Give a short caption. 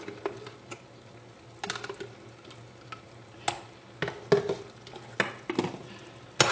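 A spoon stirring and scraping chopped chicken with mayonnaise in a frying pan, with irregular clinks against the pan over a faint steady hum.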